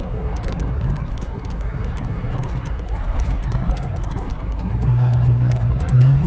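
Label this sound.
car engine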